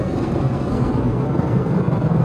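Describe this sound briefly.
WashTec SoftCare Evo rollover car wash brushes spinning and scrubbing against the car amid spraying water, heard from inside the car: a steady swishing wash over a low machine hum, slowly getting louder.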